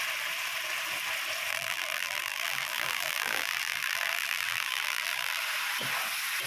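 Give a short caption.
Chicken, chillies and onion sizzling in a hot wok as they are stir-fried, a steady loud hiss.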